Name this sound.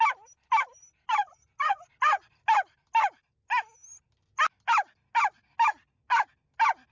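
dog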